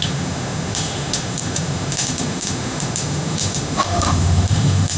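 Mustard seeds starting to crackle in hot oil: scattered sharp pops that come faster toward the end, the sign that the oil is hot enough for tempering.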